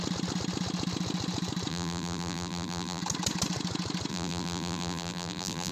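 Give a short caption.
16 hp diesel engine running steadily with a rapid, even knocking beat from its firing.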